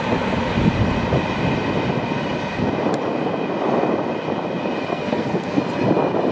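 Passenger train of sleeping coaches hauled by a TRAXX E186 electric locomotive, running past and away: a steady, distant rumble of wheels on rail with a faint steady whine. The deepest part of the rumble drops away about two and a half seconds in.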